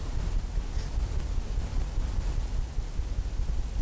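A low, uneven rumble with a faint hiss above it.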